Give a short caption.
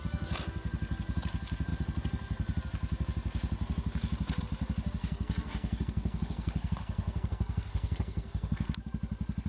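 Motorcycle engine running close by at a steady, even beat that barely changes in speed, with a few sharp clicks over it.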